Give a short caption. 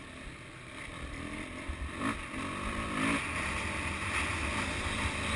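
Dirt bike engine heard from onboard, revving up and easing off again and again as the bike accelerates and slows along a dirt motocross track, with heavy wind buffeting on the camera microphone.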